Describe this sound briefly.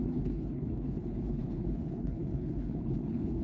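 Steady cabin noise inside a Boeing 737-800 in flight: its CFM56-7B turbofan engines and the airflow make a dense, low rumble that holds level without change.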